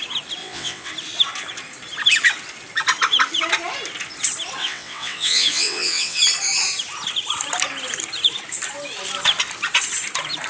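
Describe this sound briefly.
Muscovy ducklings peeping, many short high peeps in quick irregular runs.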